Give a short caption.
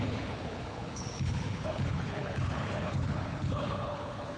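Basketball bouncing on a wooden court floor, with players' voices in a large echoing gym hall.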